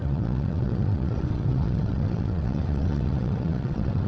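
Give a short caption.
Freight train of autorack and tank cars rolling past a level crossing, a steady low rumble heard from inside a car.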